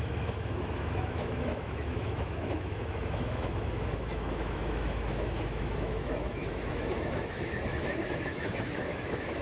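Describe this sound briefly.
State Railway of Thailand passenger coaches rolling past at close range: a steady rumble of wheels on rail with faint clicking.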